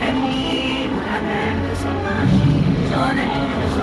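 Speech: a woman talking, over the steady background noise of a crowded hall.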